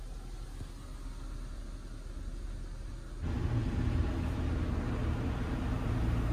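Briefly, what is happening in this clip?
Automatic conveyor car wash heard from inside the car's cabin: a low rumble.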